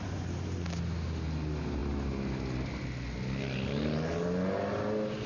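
Diesel engine of a White/GMC WX garbage truck revving up as the truck pulls off, its pitch climbing for a few seconds and easing off near the end. A brief sharp clank sounds about half a second in.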